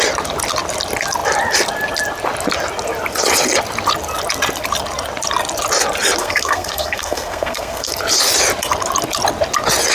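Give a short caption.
Wet, sticky clicks and squelches of oily fingers pulling meat off a spicy mutton-head curry, with chewing sounds.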